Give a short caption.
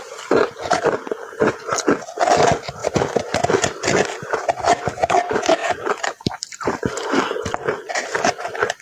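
Close-up biting and chewing of powdery frozen matcha ice: a dense run of quick, soft crunches.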